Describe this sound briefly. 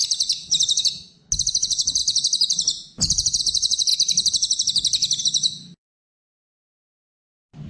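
Cililin bird singing.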